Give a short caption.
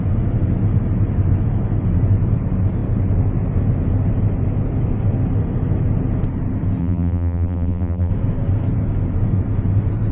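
Combine harvester running steadily with a low, even engine drone and hum.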